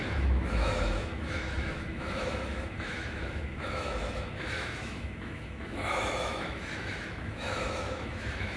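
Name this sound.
breathing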